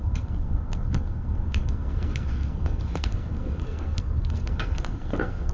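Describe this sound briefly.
Fire crackling in a fire pit: irregular sharp pops and snaps over a low steady rumble.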